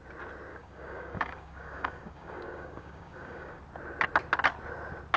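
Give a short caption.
Hiker's heavy breathing while climbing a steep rock staircase.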